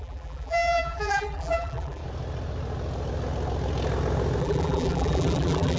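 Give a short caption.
A pair of Class 37 diesel locomotives with English Electric V12 engines passing at speed.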